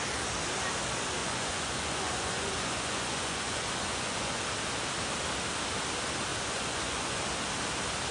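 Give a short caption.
Tall mountain waterfall: a steady, even rush of falling water.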